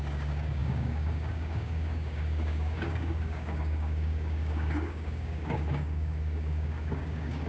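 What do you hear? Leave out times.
Diesel engines of two hydraulic excavators, a Tata Hitachi and a Komatsu, running steadily under load with a low drone, over rushing river water. Scattered knocks and scrapes come through as the steel buckets work against boulders.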